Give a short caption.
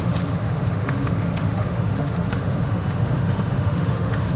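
Thick okra soup bubbling steadily in a full pot on the hob, with many small irregular pops and plops.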